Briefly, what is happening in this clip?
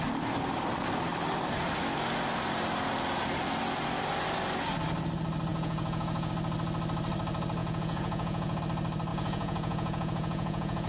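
The 15.2 kW diesel engine of a QT4-30 hydraulic block machine running steadily.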